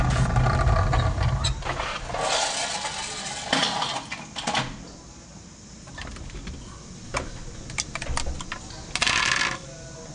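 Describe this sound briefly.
Plastic clicks, clacks and rattles from a toy garbage truck being handled.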